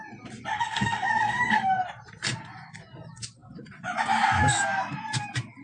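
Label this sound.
chicken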